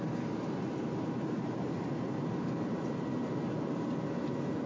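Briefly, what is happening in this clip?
Jet airliner engines at takeoff power, heard from inside the passenger cabin during the initial climb after liftoff: a steady rush of noise with a faint high steady whine.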